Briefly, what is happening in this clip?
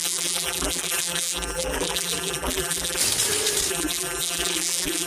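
Kitchen faucet running in a steady stream, water splashing into the sink, with a low wavering tone running under it.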